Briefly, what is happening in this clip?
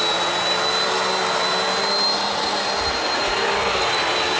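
Bissell CleanView Swivel Pet upright vacuum running steadily on carpet with a high whine.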